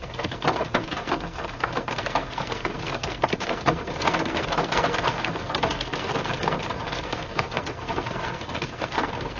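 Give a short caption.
Light rain falling on a 2001 Pontiac Grand Prix, heard from inside the car: a dense, steady run of small, sharp drop impacts on the car's body.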